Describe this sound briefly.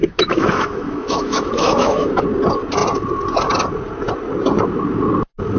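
Knocks and scrapes around a stainless steel pot as galangal, lemongrass and frogs are put into the water, over a faint steady hum.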